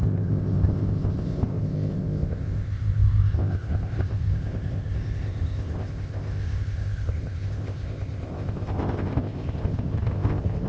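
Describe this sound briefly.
Motorcycle engine running under way, with wind buffeting the microphone.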